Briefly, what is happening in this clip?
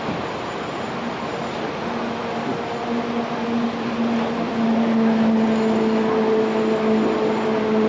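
Steady outdoor street noise with a motor vehicle's engine running.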